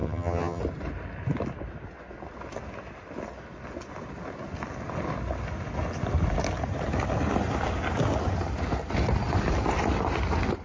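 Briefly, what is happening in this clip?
Toyota Land Cruiser Prado driving slowly over loose rocks and gravel, its tyres crunching and popping stones under a low engine note.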